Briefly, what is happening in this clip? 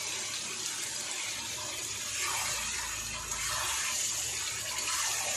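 Chicken pieces in oily yogurt masala sizzling steadily in a kadai.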